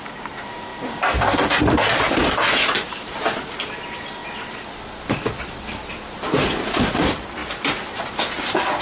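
A small cardboard box scraping and rustling over a tatami mat as cats paw at it and push into it, in three bouts of quick scuffing.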